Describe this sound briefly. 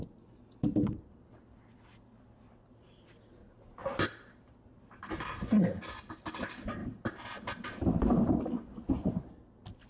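Trading-card packs being opened and handled on a table.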